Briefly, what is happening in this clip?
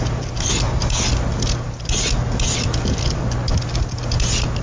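Vegetable peeler shaving thin ribbons off a peeled daikon radish.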